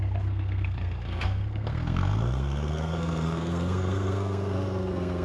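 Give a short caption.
Heavy diesel truck engine idling.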